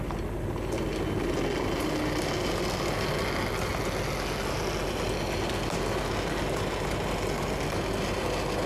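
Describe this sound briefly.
HO-scale model train, a Rivarossi NS class 1300 electric locomotive hauling hopper wagons, running along layout track: a steady rolling rattle of small wheels and motor, with occasional sharp clicks.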